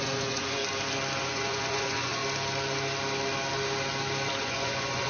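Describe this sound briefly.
Electric pedestal fan running close by, blowing air onto a charcoal grill to fan the coals: a steady motor hum over an even noise of moving air.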